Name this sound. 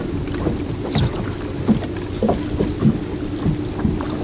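trolling motor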